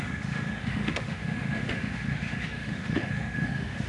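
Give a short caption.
Boat engine running with a steady low rumble, a faint thin whine above it and scattered small knocks.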